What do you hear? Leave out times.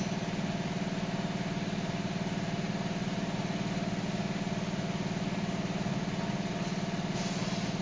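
Steady hum of CNC machining-centre machinery, with several steady tones.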